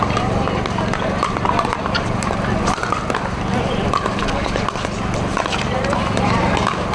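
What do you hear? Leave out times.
Pickleball paddles popping against a hollow plastic ball, sharp clicks repeating through rallies on this and neighbouring courts, over a constant babble of voices and a steady low hum.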